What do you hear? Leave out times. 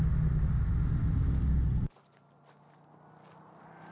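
Exhaust of an MK5 VW Jetta's 2.5 L five-cylinder engine, with the rear muffler deleted and Monza dual tips with built-in resonators fitted, running with a deep note that rises and falls as the engine speeds up and slows.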